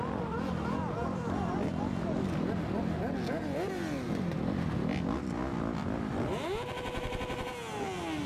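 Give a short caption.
Many dirt bike, ATV and scooter engines idling and revving together, their notes rising and falling over one another.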